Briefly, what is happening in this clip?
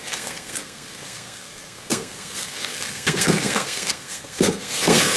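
Cardboard packaging being opened by hand: a tape seal torn off.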